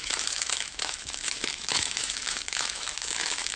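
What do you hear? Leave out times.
Pre-crinkled aluminium foil crumpled and kneaded in the hands: a dense, continuous crackle of fine clicks, a Foley stand-in for a crackling fire.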